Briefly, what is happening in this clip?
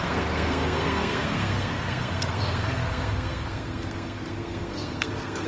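Street traffic noise: motor vehicles running and passing.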